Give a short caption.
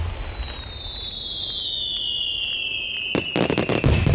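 Fireworks display: volleys of aerial shells bursting in quick clusters of sharp bangs, with long whistles sliding slowly down in pitch between them.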